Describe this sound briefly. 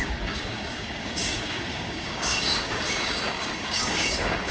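Freight train cars rolling past, clattering over the rails with irregular metallic clanks and bouts of high-pitched wheel squeal.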